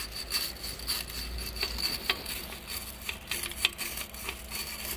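Hand scraping and rubbing on the metal gasket face of a coolant pipe flange to clean it flat and smooth. It comes as irregular short scratches and taps over a steady low hum.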